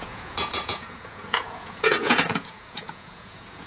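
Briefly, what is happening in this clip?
Steady background noise.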